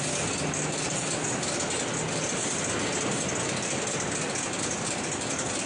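A long printing-line conveyor belt running steadily, a continuous mechanical noise with a faint low hum.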